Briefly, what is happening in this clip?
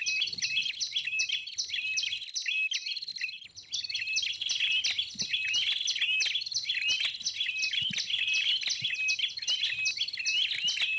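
Tailorbirds (prenjak) calling in a bird-lure recording: rapid, repeated, high-pitched chirping notes that overlap, as if several birds are calling together.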